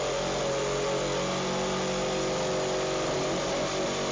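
Reciprocating saw with an aggressive pruning blade cutting through the thick polyethylene wall of a 55-gallon plastic drum, its motor running at a steady, even speed with a loud buzz.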